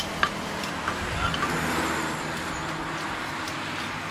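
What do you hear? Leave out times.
Street traffic: a vehicle passes.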